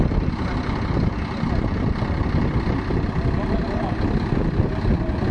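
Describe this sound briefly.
Autograss race cars' engines running hard on a dirt track, several at once, their pitch rising and falling as they rev.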